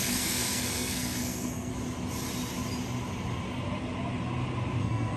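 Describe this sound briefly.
Double-deck electric passenger train pulling out from a standstill.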